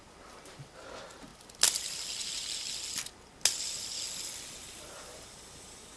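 Fidget spinner whirring right up against the microphone: two spells of high rushing hiss, each starting with a sharp click, about two seconds in and again about three and a half seconds in.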